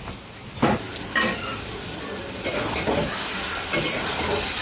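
A metal utensil knocks against a metal cooking pot twice, then food starts to sizzle steadily in a hot pan about halfway through and grows louder.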